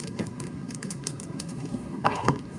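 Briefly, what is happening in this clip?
Foil trading-card booster pack crinkling and crackling as it is handled and pulled open, in scattered sharp clicks.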